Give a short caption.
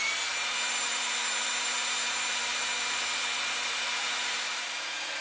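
Milwaukee cordless drill boring a 1/8-inch pin hole through a crepe myrtle wood handle clamped in a vise. The motor whine comes in short bursts that start, stop and change pitch as the trigger is worked.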